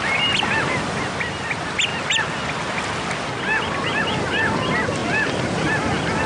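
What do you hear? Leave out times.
Ducks and other waterbirds calling over the steady wash of the sea.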